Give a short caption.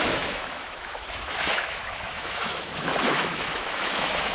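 Sea water rushing and splashing along the bow of a sailboat under way, with wind buffeting the microphone and a few brief louder surges of spray.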